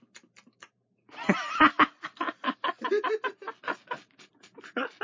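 A man laughing: a few faint clicks, then about one and a half seconds in he starts laughing, going on in a quick run of short laughs until near the end.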